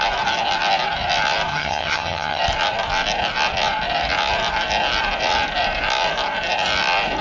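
Roulette ball rolling around the track of a spinning wooden roulette wheel: a steady rolling whir with a faint regular ripple.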